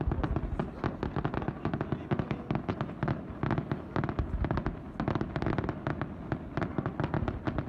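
Fireworks display: a continuous, rapid barrage of shell bursts and bangs, several a second, with no let-up.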